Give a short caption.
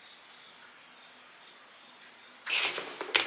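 A leather handbag being handled on a desktop.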